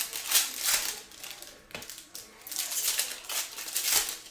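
Foil wrapper of a Panini Prizm basketball hobby pack crinkling and tearing as it is peeled open by hand, in runs of sharp crackles. The loudest come about half a second and a second in, and again from about three to four seconds in.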